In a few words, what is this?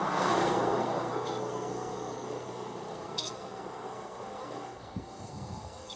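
lapwing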